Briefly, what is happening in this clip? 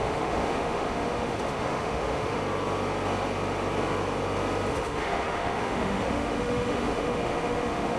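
Blown film extrusion line running: a steady machine drone with several constant hum tones as motors, blowers and rollers turn.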